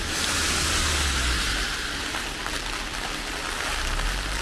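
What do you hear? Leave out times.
Steady rain hiss.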